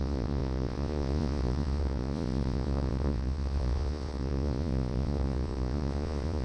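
Riva 68 Diable motor yacht running at top speed: a steady low rumble of its engines mixed with wind rushing over the microphone.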